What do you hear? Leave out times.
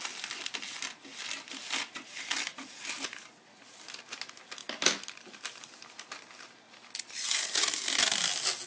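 Newspaper rustling and crinkling as it is folded and wrapped around a heat pack, with small irregular clicks and handling noises.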